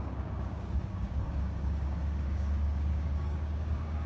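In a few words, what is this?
vehicle engine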